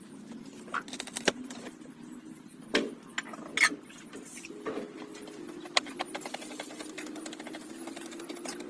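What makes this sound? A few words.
food preparation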